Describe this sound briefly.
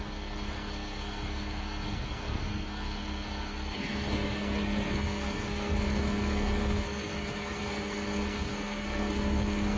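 Diesel engine on a sewer jetter truck idling steadily.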